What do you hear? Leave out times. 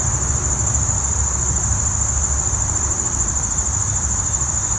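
Steady, high-pitched insect chorus, joined by short high chirps in small groups.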